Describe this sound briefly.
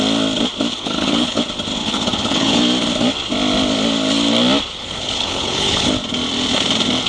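Enduro motorcycle engine running under load as the bike rides through long grass, its revs rising and falling with the throttle, with a few brief drops in engine noise.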